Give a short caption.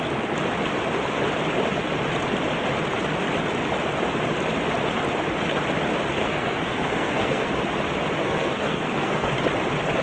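Shallow river water rushing and splashing over rocks and small drops between boulders: a steady, even rush with no change.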